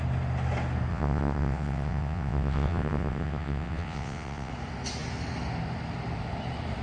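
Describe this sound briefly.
Diesel locomotive running with a steady low engine hum, broken by two louder pitched stretches.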